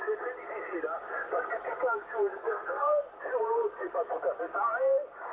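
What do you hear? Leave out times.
Another station's voice received over CB radio in upper sideband, played through a Yaesu FT-450AT transceiver's speaker. The voice talks continuously and sounds thin and narrow-band, with background hiss.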